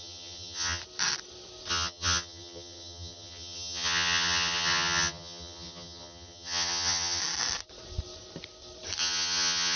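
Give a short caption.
Wire-feed welder striking an arc on steel tube.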